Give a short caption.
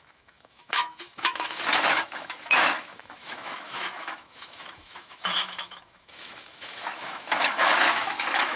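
A bag of cans being dumped out, the cans clattering and clinking against each other in irregular bursts.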